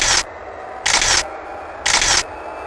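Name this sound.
camera shutter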